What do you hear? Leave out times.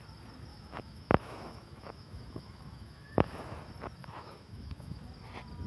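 Crickets chirping steadily in a high, even band, with a few sharp clicks or knocks scattered through.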